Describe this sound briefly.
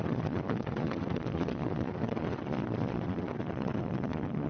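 Steady wind rumble buffeting the microphone on a rigid-hull inflatable boat underway, mixed with the rush of the boat running over the water.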